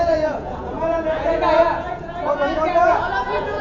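Several people talking at once: overlapping, indistinct crowd chatter.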